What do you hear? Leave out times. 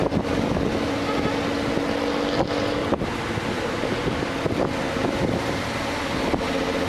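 Nissan Altima SE-R's 3.5-litre V6 running under load, heard from inside the cabin with steady road and wind noise. The engine note climbs in two long pulls with a drop in between.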